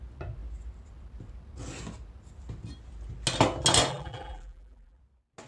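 A metal combination square and pencil handled on a pine board: light clicks, a short pencil scratch about one and a half seconds in, then two loud clattering knocks past the middle as the tools are shifted and set down. A faint steady hiss follows near the end.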